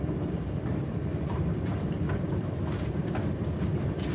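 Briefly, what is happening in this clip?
Indesit IDC8T3 condenser tumble dryer running mid-cycle: a steady motor hum and drum rumble, with irregular light clicks and taps as the load tumbles.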